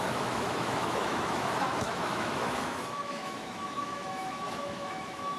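Steady rushing, rumbling background noise. About three seconds in it drops a little and a faint steady whine of several tones comes in over it.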